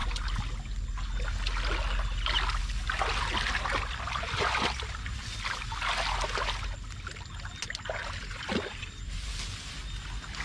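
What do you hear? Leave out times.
Water in a shallow canal splashing and sloshing in irregular strokes, over a steady low rumble.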